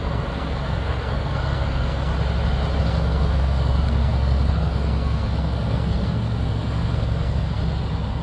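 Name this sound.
tractor engine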